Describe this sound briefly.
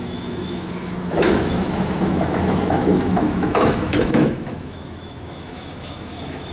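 Otis traction elevator's sliding doors closing.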